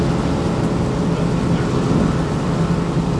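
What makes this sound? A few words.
boat engine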